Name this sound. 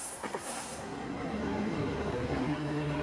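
diesel train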